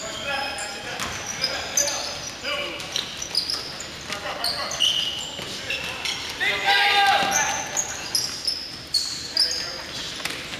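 Pickup basketball game in an echoing gym: sneakers squeaking on the hardwood court, the ball bouncing, and players calling out, with a loud shout about seven seconds in.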